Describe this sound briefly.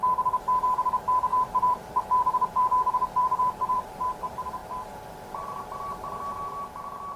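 Morse code (CW) tone near 1 kHz, keyed in dots and dashes, a station sending the callsign EB7KA and 'TEST'. It runs over steady hiss and a few faint steady tones.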